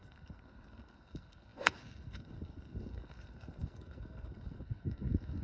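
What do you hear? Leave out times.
Wind buffeting the microphone in uneven gusts.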